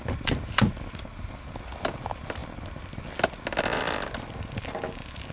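Campfire crackling, with a few sharp pops and a short rustling noise about three and a half seconds in.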